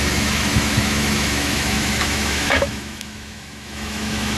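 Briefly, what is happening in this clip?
A steady low mechanical hum, with scattered sharp metallic clicks and knocks from a Hitachi coil nailer's metal parts being handled.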